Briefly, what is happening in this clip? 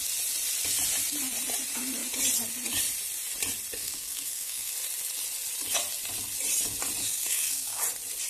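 A metal spatula scraping and tapping in a wok with a little oil.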